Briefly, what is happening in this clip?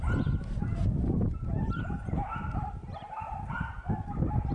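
A dog barking and yipping in short, repeated calls throughout, over a heavy low rumble of wind on the microphone.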